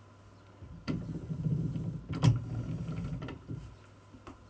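Change-gear train linking an old lathe's headstock spindle to its lead screw being turned over, the gear teeth meshing in a rough mechanical run of about two and a half seconds starting about a second in, with a few sharp clicks.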